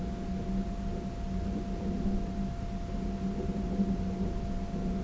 neoscenes: wind in bunker pipe
Wendover, UT, USA, 16 April 2010